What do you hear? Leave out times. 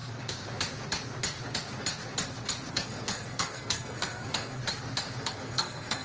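Power hammer striking a red-hot steel bar held in tongs on its anvil die.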